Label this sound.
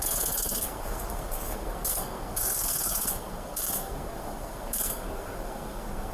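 footsteps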